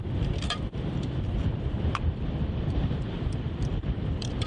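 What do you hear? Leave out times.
Wind buffeting the microphone in a steady low rumble, with a few light clicks as a small gas stove burner is unscrewed from its canister and packed away.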